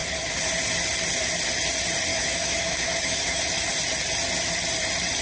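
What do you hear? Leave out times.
Steady rush of water running out of an open hose bib while the well pump is off, draining the system's pressure down toward the pump's 30 psi cut-in point.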